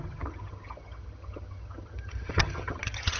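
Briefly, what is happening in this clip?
Water lapping and splashing against a paddleboard as it comes in to the bank.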